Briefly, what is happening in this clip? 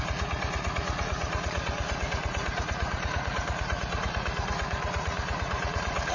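Yanmar two-wheel hand tractor's single-cylinder diesel engine running steadily under load while ploughing dry ground, with a fast, even chugging.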